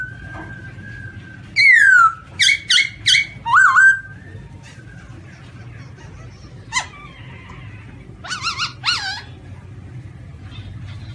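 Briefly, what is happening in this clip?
Black-throated laughingthrush singing: loud, clear whistled phrases of mostly falling notes, broken by short pauses, ending in a run of four quick downslurred whistles and a short held note.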